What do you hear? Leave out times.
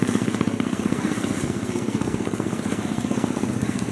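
Scrap-handling crawler crane's diesel engine running steadily, a low hum with a fast even throb, while its orange-peel grapple works the scrap pile; a few short knocks of metal scrap stand out.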